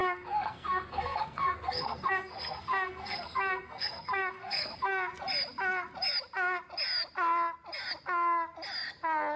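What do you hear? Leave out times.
A donkey braying.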